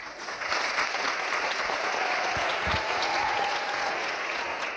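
Audience applauding, building up about half a second in and then clapping steadily.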